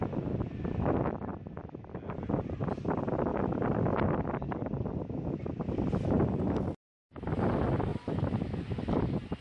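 Wind buffeting the camera microphone, a loud, rough rumble that flutters unevenly. It cuts out suddenly for a moment about seven seconds in.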